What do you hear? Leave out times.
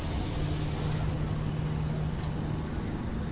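An engine running steadily, giving a constant low hum.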